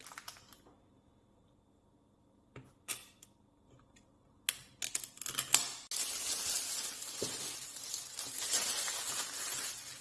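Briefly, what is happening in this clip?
A foil ring-pull lid being peeled back off a tin of fish, with small tearing scrapes and metallic clicks.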